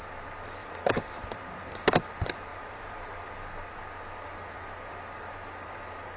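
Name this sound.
mouse click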